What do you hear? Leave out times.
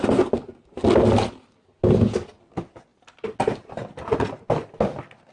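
Cardboard box and packing being handled while unboxing an RC tank: irregular knocks and thunks mixed with crinkling plastic.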